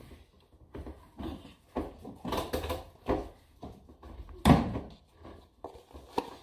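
Scattered knocks and bumps of things being handled around a kitchen, such as cupboard doors; the loudest knock comes about four and a half seconds in.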